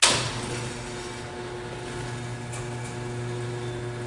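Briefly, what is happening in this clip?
Electric fuel pump running at key-on for the Holley Sniper EFI.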